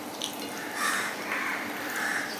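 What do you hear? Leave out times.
Close-up eating sounds of a man eating rice and fried hilsa with his fingers: small wet clicks and squishes from mixing food on a steel plate and chewing.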